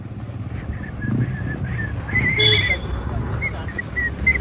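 A run of short, high whistle-like chirps, with one longer and louder near the middle, over a steady low rumble of street noise.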